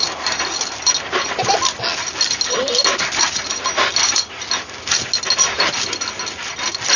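A small dog whining briefly a few times and panting, eager for a ball held just out of reach, with scattered sharp clicks and scuffs throughout.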